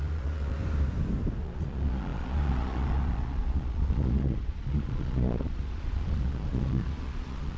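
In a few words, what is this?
wind noise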